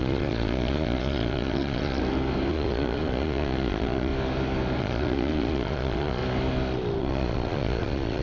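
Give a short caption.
Kawasaki KLX110 pit bike's small four-stroke single-cylinder engine under hard riding, revving up and down over and over as the throttle opens and closes and the gears change.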